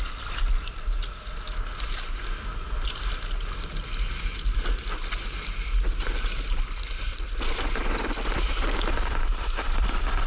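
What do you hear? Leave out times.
Wind buffeting the microphone over water lapping at a stand-up paddleboard.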